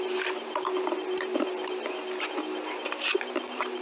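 Close-up eating sounds of dry clay powder: irregular small crunches and clicks from chewing and from the spoon in the bowl, over a faint steady hum.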